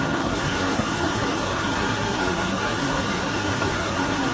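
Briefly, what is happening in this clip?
Telestack radial stacker running with its conveyor: a steady machine hum with a constant low tone.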